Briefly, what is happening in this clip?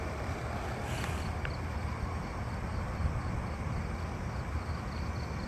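Crickets chirping faintly in an even, pulsing series over a low rumble of outdoor noise from the handheld phone.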